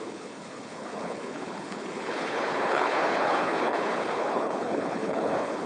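Steady rushing noise of small waves and wind on a beach, swelling louder for a couple of seconds from about two seconds in.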